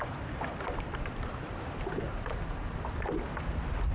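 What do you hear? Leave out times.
Water lapping and dripping around a stand-up paddleboard drifting at rest: scattered small plops and drips over a low rumble.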